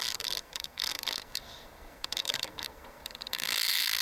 Vilnius, Lithuania, communal gardens - Creaking Tree
A beautiful sunny autumn day, close to Vilnius. Little forest close to the field. I went mushroom picking, but found only this creaking tree.
I have used a Zoom H5 recorder with stereo microphone and one piezo microphone.